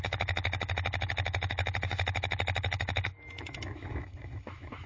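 Paintball marker firing a rapid, evenly spaced stream of shots, many a second, for about three and a half seconds, then stopping. Quieter, scattered pops follow.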